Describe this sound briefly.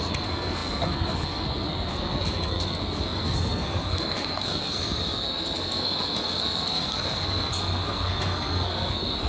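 Open-air city square ambience: a steady wash of noise with low rumbling swells, like distant traffic and wind on the microphone, and a thin steady high hiss.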